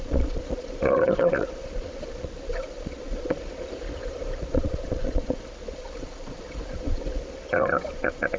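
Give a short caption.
Muffled sound picked up by a camera held underwater: a steady faint hum over a low rumble of water, with scattered clicks and knocks.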